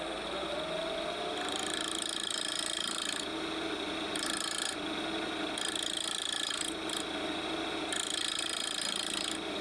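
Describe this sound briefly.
Wood lathe starting up with a rising whine.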